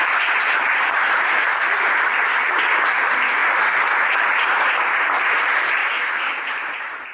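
Audience applauding at the end of a talk, fading away over the last second.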